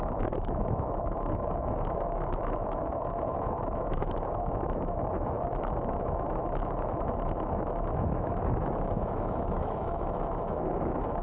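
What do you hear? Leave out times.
Bicycle rolling along a paved street, with steady wind rumble on the bike-mounted microphone, road noise and scattered light rattling clicks.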